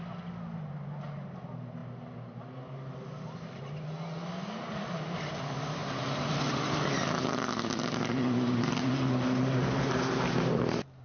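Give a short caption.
Rally car engines running hard on a gravel stage, with some rises in pitch as they accelerate, growing steadily louder.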